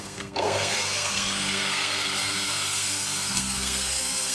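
Sliding miter saw starting about half a second in and running steadily as its blade crosscuts a bundle of thin wooden strips into small cubes. Its low hum shifts lower about three and a half seconds in.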